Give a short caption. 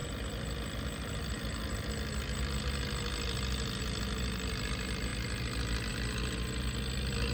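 Komatsu bulldozer's diesel engine running while pushing sand.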